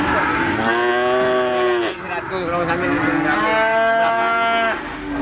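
Cattle mooing: two long, drawn-out calls, each lasting over a second, the second starting about a second after the first ends.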